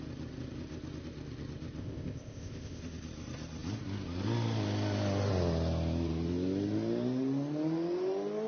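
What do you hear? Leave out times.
Small youth ATV engines.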